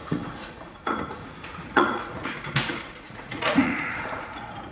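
Metallic clanks and knocks, about five roughly a second apart, as a drive belt is worked by hand down into the spread-open CVT clutch of a Yamaha Viking side-by-side, with tools and metal parts knocking together.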